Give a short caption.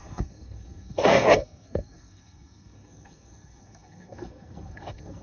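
Small clicks and scrapes of hands working the cooling-system bleed screw on a Peugeot 206's heater hose, opened to check for trapped air, which turns out to be a little. Two short bursts of noise stand out.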